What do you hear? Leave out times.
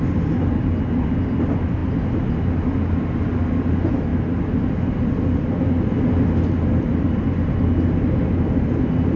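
JR Kyushu 813 series electric train running along the line, heard from inside the front car: a steady rumble of wheels on rails.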